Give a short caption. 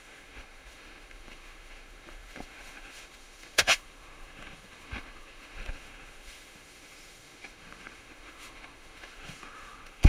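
Wind noise and handling rustle on a handheld camera's microphone while climbing a sailing boat's rope rigging, with two sharp knocks against the camera.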